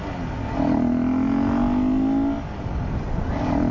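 Honda CBR250R's single-cylinder engine, fitted with a BMC performance air filter, pulling under way. Its pitch dips sharply at the start, climbs steadily, falls away about two and a half seconds in and rises again near the end. Wind rushes over the microphone.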